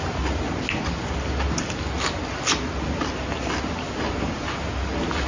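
A person chewing food: wet smacking mouth sounds with many small clicks, and two sharper clicks, one just over half a second in and one about two and a half seconds in.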